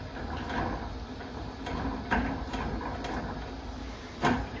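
Silicone spatula stirring a butter-and-flour roux in a small saucepan, scraping and lightly knocking against the pan, with a sharper knock near the end.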